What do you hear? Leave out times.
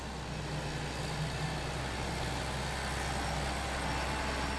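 Steiger SM-325 Panther IV four-wheel-drive tractor's 11-litre Komatsu turbocharged, intercooled diesel running steadily under load while pulling a chisel plow through the soil.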